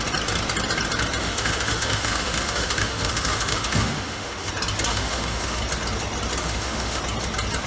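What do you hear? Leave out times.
The 1923 American LaFrance fire truck's big T-head engine of almost 900 cubic inches is running loudly just after being started on its push-button starter.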